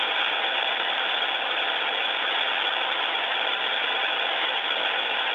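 Steady, even hiss of the International Space Station's open audio downlink between spoken turns, with a thin, radio-like sound.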